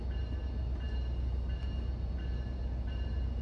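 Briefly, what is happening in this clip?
NJ Transit double-deck passenger coaches rolling past.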